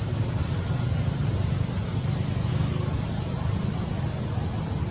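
Steady low rumble with a hiss over it, unchanging throughout and with no distinct calls or knocks.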